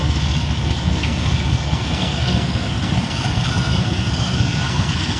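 Diesel locomotive engine running with a steady, deep rumble as it slowly hauls a goods train of hopper wagons past at close range.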